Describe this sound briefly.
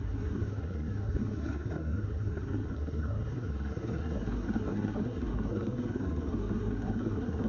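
KTM EXC-F 350 dirt bike's single-cylinder four-stroke engine running steadily under way, with a loud low rumble, on a break-in ride after a rebuild with a new piston, rings and timing chain.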